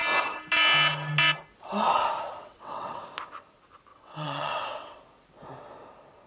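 A man's heavy gasping and panting breaths, some of them voiced with a groan, about eight in all, growing quieter and slower as he calms.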